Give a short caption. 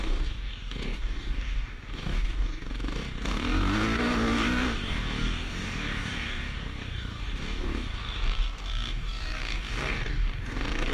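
Motocross bike engine revving hard and easing off again and again as it is ridden around the track, its pitch sweeping up and down with the throttle and gear changes. There are a couple of brief drops in loudness when the throttle is shut, and scraping and rattling come from the bike over the rough dirt.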